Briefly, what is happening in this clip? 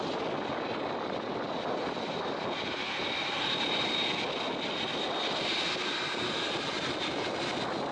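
Boeing 787-8 airliner's GEnx turbofan engines running at taxi power as the jet taxis by.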